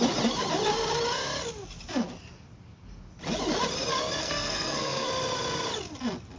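Traxxas Stampede RC truck's electric motor whining at high throttle as the truck sits stuck on a plastic table leg with its wheels spinning. The whine revs up and down and winds down in a falling glide twice, cutting out for about a second near the middle and briefly near the end.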